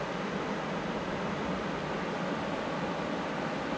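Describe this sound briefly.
Small creek waterfall rushing steadily.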